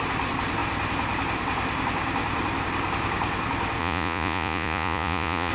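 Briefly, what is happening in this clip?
Diesel engine running steadily, driving a rice milling machine as grain from a sack is poured into its hopper.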